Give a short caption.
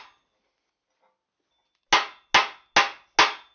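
Hand hammer striking the red-hot end of a 5/8-inch round steel bar on an anvil, upsetting it and shaping it toward a ball, each blow with a short metallic ring.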